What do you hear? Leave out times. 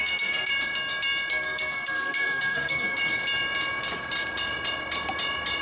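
Southern Pacific freight cars rolling past on steel wheels, clicking over the rail joints in a quick, even rhythm, with a steady high-pitched metallic squeal from the train throughout.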